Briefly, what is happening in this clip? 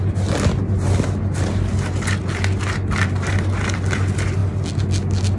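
Hands rubbing, patting and plucking at a cotton sweatshirt: irregular rustles and soft clicks of fabric handling, with close camera-handling knocks, over a steady low hum.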